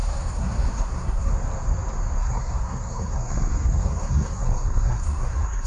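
Insects shrilling in a steady high drone over a constant low rumble, with scattered faint ticks.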